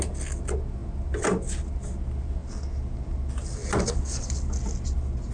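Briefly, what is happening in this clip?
A CPU heatsink being slid down onto its alignment pegs over the processor socket: a few faint clicks and light knocks.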